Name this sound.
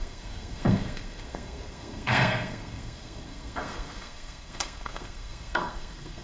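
rocker arms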